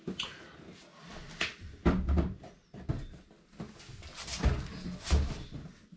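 Plastic frame of a PetSafe Smart Door dog flap being fitted into a hole cut through a composite door: a series of hollow knocks, thuds and scrapes as it is pushed and seated. The loudest thuds come about two seconds in and again about four and a half to five and a half seconds in.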